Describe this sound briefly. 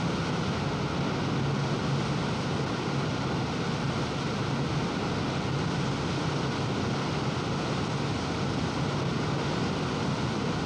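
Steady rushing of wind and water past a moving lake boat, with a low rumble underneath, unchanging throughout.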